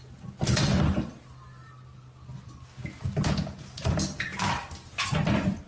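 A cat scrambling on a plastic toilet seat and bowl: one loud bump about half a second in, then a run of four or five knocks and bumps as it climbs out and jumps down.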